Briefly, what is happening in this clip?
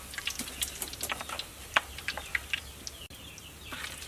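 Battered enoki mushrooms deep-frying in a wok of hot oil: a steady crackling sizzle with scattered sharp pops.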